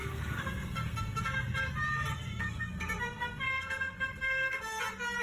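A tour bus's multi-tone telolet horn playing a quick tune of short notes that keep changing pitch, over the low rumble of the bus engine and traffic.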